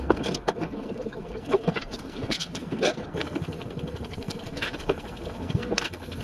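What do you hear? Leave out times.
Steel bar clamps being handled and tightened on a veneer glue-up: irregular metallic clicks and knocks as the sliding jaws are set and the screw handles turned.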